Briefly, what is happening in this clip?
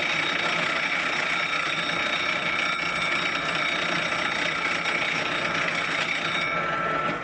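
Benchtop drill press running with a steady motor hum.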